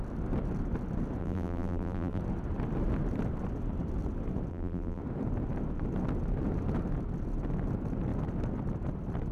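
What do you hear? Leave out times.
Loud wind buffeting on the microphone of a camera riding on a moving vehicle, a steady low rumble with road noise underneath.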